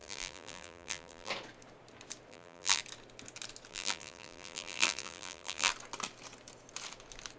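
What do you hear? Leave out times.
Hands opening a cardboard trading-card box and its foil card pack: scattered clicks, scrapes and rustles of cardboard and wrapper.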